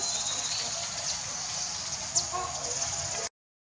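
Outdoor ambience: a steady high insect hiss over a low rumble, with a few faint short chirps. The sound cuts out completely for about half a second near the end.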